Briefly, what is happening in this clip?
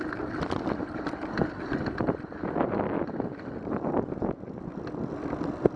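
Bicycle ride noise picked up by a camera mounted on the bike: a rough rumble from the tyres on the asphalt with frequent sharp knocks and rattles as it rides over bumps.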